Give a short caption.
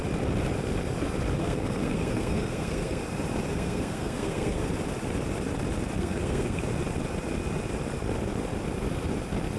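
Honda Africa Twin CRF1000L motorcycle being ridden: its parallel-twin engine running at a steady pace under a dense, low rumble of riding noise.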